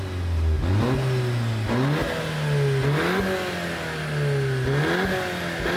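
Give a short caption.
VW Golf GTI Mk7 turbocharged 2.0-litre four-cylinder exhaust, revved again and again, the pitch rising and falling with each rev.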